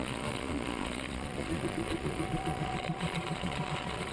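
Motorcycle engine running steadily at road speed with an even, pulsing throb, under rushing wind noise on the microphone.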